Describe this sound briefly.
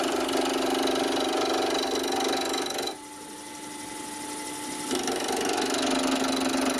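A turning tool cutting a padauk hammer-handle blank spun off-centre on a wood lathe: a loud, rapid rattling cut, because the tool catches only one side of the shaft each turn.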